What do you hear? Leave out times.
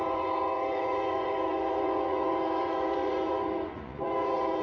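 Union Pacific 6663's Nathan K3LA five-chime air horn blowing a run of long blasts and one short blast for the crossing as the GE AC4400CW approaches.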